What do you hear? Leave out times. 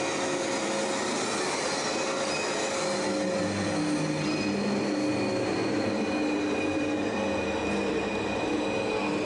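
Sound-art installation soundscape played over speakers.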